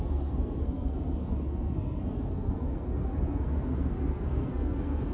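Semi truck's diesel engine running with a steady low rumble and hum.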